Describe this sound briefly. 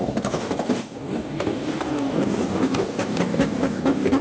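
Modified drift cars rolling past one after another at low speed, their engines revving up and down.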